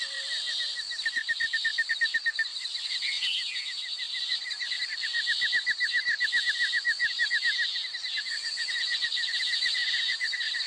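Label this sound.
peccary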